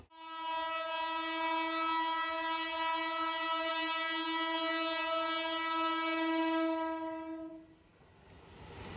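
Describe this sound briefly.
Eastern Railway EMU (electric multiple unit) local trains running on the tracks.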